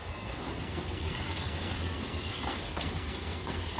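Tatra T3 tram running along street track: a steady low rumble, with a few sharp clacks from the wheels over the rail joints in the second half.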